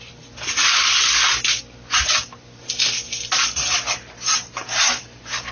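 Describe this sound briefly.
Toy packaging being torn open and handled.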